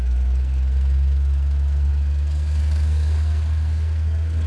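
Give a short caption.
1963 Ford Falcon's 144 cubic inch inline six running while people settle into the car.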